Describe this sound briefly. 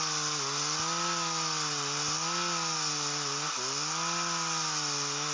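Stihl chainsaw at full throttle ripping lengthwise through a very hard log.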